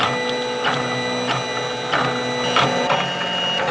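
Printrbot Simple Metal 3D printer printing: its stepper motors whine in several steady tones that shift in pitch as the head moves, with short ticks every half second or so.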